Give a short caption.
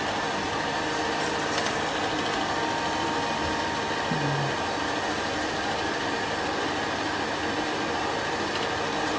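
8mm film projector running: a steady mechanical whir.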